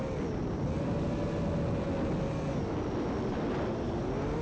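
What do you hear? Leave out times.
Armattan Rooster FPV quadcopter's brushless motors and propellers whining close up from the onboard camera.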